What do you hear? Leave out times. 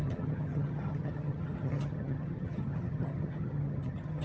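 Tram running along the line, heard from inside the passenger car: a steady low rumble with scattered light clicks and rattles.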